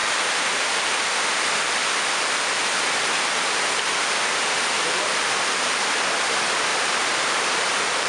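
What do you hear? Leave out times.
Floodwater pouring over the stone face of Derwent Dam in overflow: a loud, steady rush.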